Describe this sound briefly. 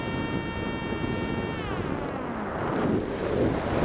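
Electric motor and propeller of a mini FPV flying wing, heard from the onboard camera. It whines at a steady high pitch.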